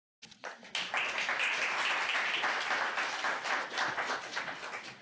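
Audience applauding, building up about half a second in and dying away near the end.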